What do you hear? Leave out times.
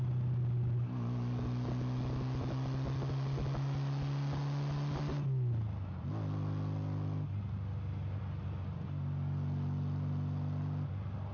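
Classic MG Midget's four-cylinder engine and exhaust under way on the road. The note climbs gradually.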